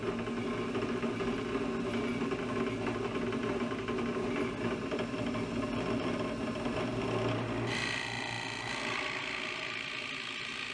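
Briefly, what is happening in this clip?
A Forstner bit is handled and fitted into a drill press chuck, with scattered metallic clicks and taps.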